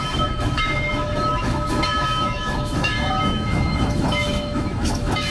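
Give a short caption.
Southern Railway 4501, a 2-8-2 steam locomotive, rolling past close by with a heavy rumble and frequent clanks. A steady, high sound of several notes at once is held over it throughout.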